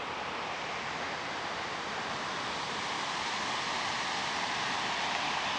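Steady rush of water pouring over a stepped river weir, slowly getting louder.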